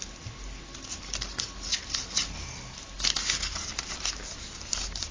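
A sheet of paper being folded and creased by hand into a paper airplane's wing: a run of short, crisp rustles and crinkles, busiest about three seconds in.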